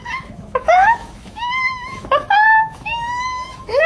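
Long-haired domestic cats meowing repeatedly: about six meows, mostly short and rising in pitch, with one longer held meow near the end.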